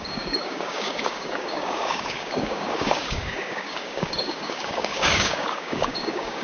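Mountain stream water rushing and splashing, with irregular sloshes throughout and a louder splash about five seconds in.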